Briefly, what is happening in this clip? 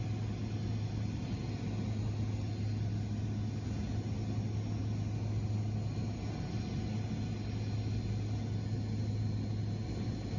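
Steady engine drone of an aircraft heard from inside its cabin: a constant low hum with faint unchanging whines above it.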